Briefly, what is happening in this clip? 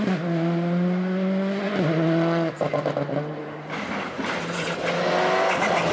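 Turbocharged four-cylinder Rally2 cars, starting with a Hyundai i20 Rally2, driven flat out on a tarmac stage one after another. The engines rev hard, stepping up and down through gear changes and lifts for the bends, with tyre squeal.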